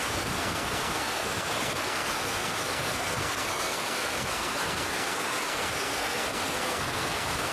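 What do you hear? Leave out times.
Water of a twin waterfall, two streams plunging into one pool, making a steady rushing roar.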